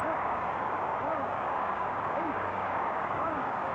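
Steady crowd noise on an old, dull film soundtrack with a faint low hum. Over it, a man's voice calls out about once a second: the referee counting over a knocked-down boxer.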